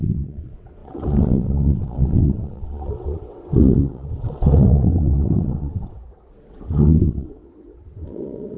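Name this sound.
underwater water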